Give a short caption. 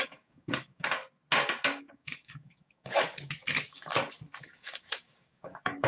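Hands handling a hockey card box and its packs: a string of short, scattered clicks, taps and crinkles of card and packaging.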